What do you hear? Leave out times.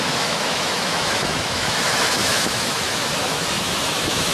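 Storm-driven lake waves breaking on a rocky shore, with strong wind buffeting the microphone.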